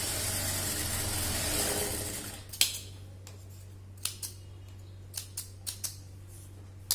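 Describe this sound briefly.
Industrial lockstitch sewing machine running.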